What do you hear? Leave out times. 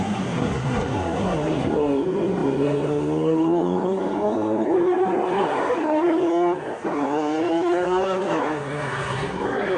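Classic 1970s rally cars, a Toyota Levin TE27 and a Ford Escort Mk1, being driven hard on a closed stage.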